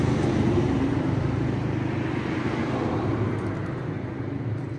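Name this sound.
vehicle engine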